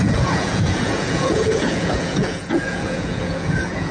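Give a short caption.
Class 156 Sprinter diesel multiple unit passing close and pulling away, its underfloor diesel engines running as a steady low rumble, with several sharp clicks and knocks from the wheels over the track.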